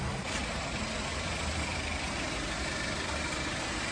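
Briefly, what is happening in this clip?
Volkswagen Tiguan Allspace's 1.4 TSI four-cylinder petrol engine idling with a steady low hum.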